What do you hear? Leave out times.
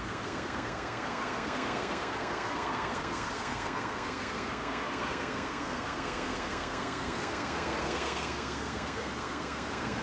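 Tosaden streetcar running along its track, a steady rumble of wheels and motor heard from inside the car.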